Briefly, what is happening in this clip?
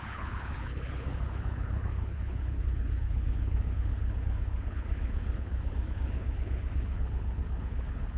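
City street ambience: a steady low rumble of traffic.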